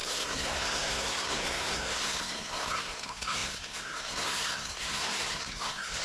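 Footsteps crunching and rustling through dry fallen leaves and twigs, with louder crunches about every second or so.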